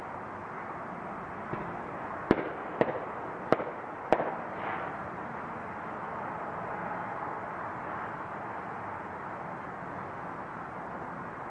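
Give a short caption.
Fireworks going off: a small pop.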